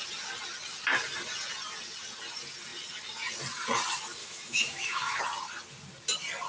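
A kitchen utensil clinking and scraping against a pan of cooking chicken, with three sharp clicks, over a steady hiss.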